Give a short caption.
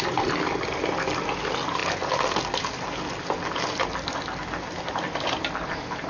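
Hot hibiscus tea (zobo) pouring from a pot through a plastic funnel sieve into a glass jug, splashing with small clicks.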